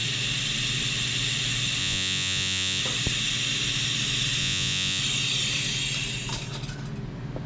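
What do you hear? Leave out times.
Shop heater running with a steady hiss and low hum.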